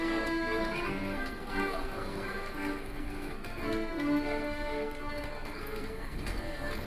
Chiang Kai-Shek Memorial Hall Station, Taipei - MRT Station
Accordion artists, Sony PCM D50 + Soundman OKM II